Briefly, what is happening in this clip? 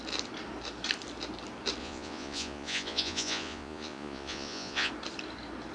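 Close-up eating sounds: biting and chewing food eaten by hand.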